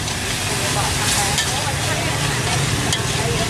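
Stir-frying snails in a steel wok: a steady sizzle, with a metal spatula scraping the pan and clanking against it four times, about one and a half seconds apart.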